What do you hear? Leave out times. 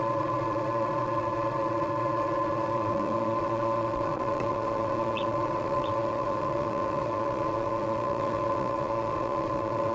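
Steady electrical hum of an egg incubator, with a few brief high peeps from a chick pipping inside its egg.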